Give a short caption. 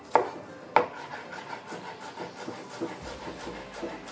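Chef's knife dicing a shallot on a plastic cutting board.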